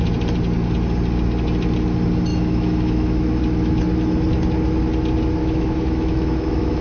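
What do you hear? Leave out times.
Cummins ISCe six-cylinder diesel engine of a Dennis Trident 2 double-decker bus running at a steady speed, heard from inside the lower deck as a continuous drone.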